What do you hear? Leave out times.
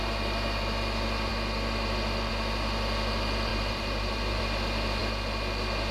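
Ural 4320 truck's diesel engine running steadily at idle while its hydraulic knuckle-boom crane is worked, a continuous hum with several steady higher tones over it.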